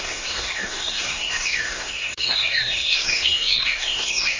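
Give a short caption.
Outdoor ambience of birds chirping in clusters of quick high calls, over a steady background hiss with a faint thin high tone.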